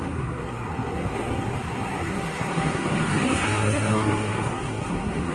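Highway traffic driving past: a steady rumble of cars, trucks and motorcycles, swelling louder about three to four seconds in as a heavier vehicle goes by.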